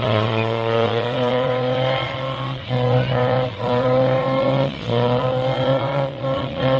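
Car engine held at high revs during a burnout, the pitch creeping up, with the revs dropping briefly and coming back several times in the second half, over the noise of the spinning rear tyres.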